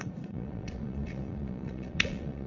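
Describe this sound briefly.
Squeeze bottles of hot sauce and dark sauce being squirted over fried dumplings in a plastic tray, giving a scatter of small sharp clicks and squirts.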